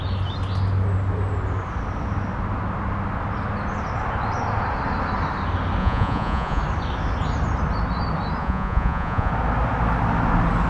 Portland, Dorset, UK - Old Hill footpath
South West England, England, United Kingdom, 28 April 2013